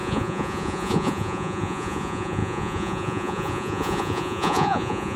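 JCB 3DX backhoe loader's diesel engine running steadily as the backhoe arm digs and lifts earth, with a few faint knocks.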